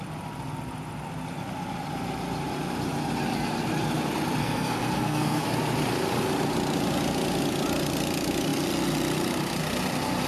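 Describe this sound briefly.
Small petrol go-kart engines running as karts lap the track, a continuous drone whose pitch rises and falls.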